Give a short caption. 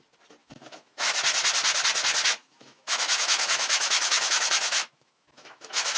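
Hand sanding: a wooden piece rubbed back and forth on a sheet of sandpaper laid flat on a bench. First four long spells of continuous sanding.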